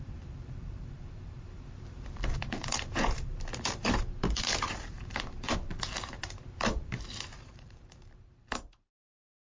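Thick eyeshadow-blue slime squeezed and squished by hand, giving a run of sharp, wet crackling pops for about five seconds from a couple of seconds in. A single short click sounds near the end.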